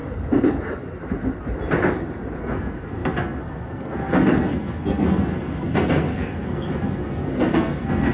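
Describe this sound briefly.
JR Keihin-Tohoku Line E233 electric commuter train running between stations, heard inside the car: a steady rumble with the wheels knocking over rail joints.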